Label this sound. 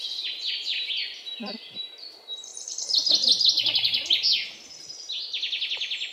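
bird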